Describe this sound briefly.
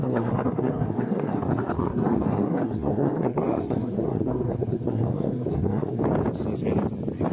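Wind buffeting the phone's microphone: a loud, steady rumbling noise, with rustling and handling sounds as a wet keepnet is hauled up.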